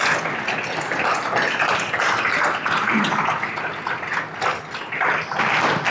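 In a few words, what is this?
applause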